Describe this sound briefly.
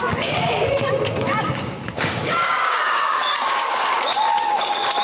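Players' voices calling and shouting across a reverberant sports hall, with a handball bouncing and thudding on the floor.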